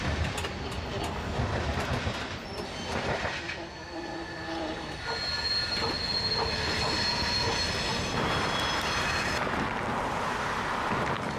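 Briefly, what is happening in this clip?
Freight train of covered hoppers and gondolas rolling over a grade crossing, its wheels clattering rapidly over the rail joints.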